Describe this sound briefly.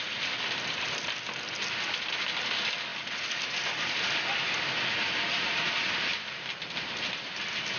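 ZSF30 concrete reclaimer (sand and stone separator) running, with wash water and wet sand and gravel splashing and pouring through it and out of its outlets: a steady rushing hiss that swells and eases slightly.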